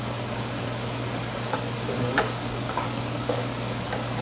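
Wooden spatula stirring garlic, chili and curry spices frying in a nonstick pan, with scattered light taps and scrapes over a low sizzle. A steady low hum runs underneath.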